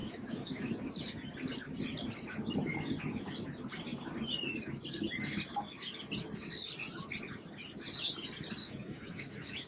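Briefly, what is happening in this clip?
Small songbirds chirping and twittering, many quick high chirps overlapping in a dense, busy chorus.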